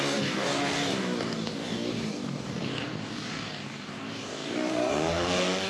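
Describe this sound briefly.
Several flat-track racing dirt bikes racing around a dirt oval, engines revving hard throughout.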